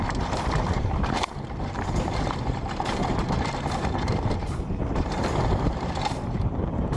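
Downhill mountain bike ridden fast down a dirt trail: wind buffeting the on-board camera's microphone over tyres rolling on dirt, with frequent rattles and knocks from the bike over bumps.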